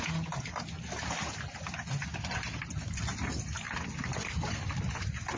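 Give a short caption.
Scattered clicks, knocks and rustles of a fishing net being hauled and handled against a wooden boat's gunwale, over a low steady hum.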